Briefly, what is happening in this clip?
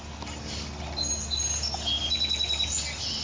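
Small songbirds chirping and calling, a steady run of short high notes.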